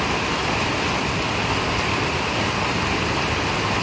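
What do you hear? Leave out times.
Steady rain falling, an even hiss, with a couple of faint ticks of single drops.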